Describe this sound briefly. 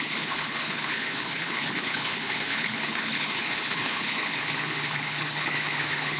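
Electric food processor motor running steadily as oil drips in through the feed tube to emulsify a vinaigrette.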